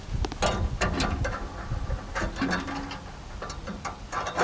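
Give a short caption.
Scattered metallic clicks, clunks and rattles as the latches and locking pin on a Woodland Mills WC46 wood chipper's steel infeed chute are worked by hand to open it.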